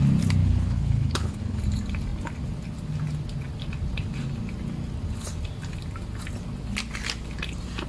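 A cat eating from a plastic dish close up, with irregular crunches and clicks as it chews its food.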